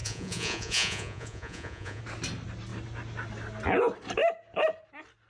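Huskies panting excitedly at a pen gate, then three short, loud whining yelps close together near the end.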